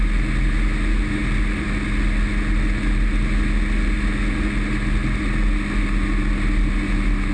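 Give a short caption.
Rotax 447 two-cylinder two-stroke engine of a Pegasus XL microlight trike running steadily in flight, a constant buzzing hum, under heavy wind rush on the wing-mounted camera.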